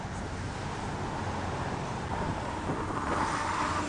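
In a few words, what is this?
traffic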